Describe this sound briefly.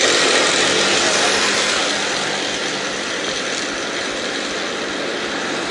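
Street traffic noise.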